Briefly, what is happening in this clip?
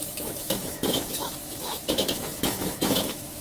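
Stainless steel ladle scraping and knocking against a wok in a quick, irregular rhythm as fried rice with egg is stirred, over a steady sizzle of the rice frying.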